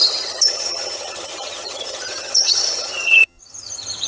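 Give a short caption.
Outdoor nature sound across several spliced clips.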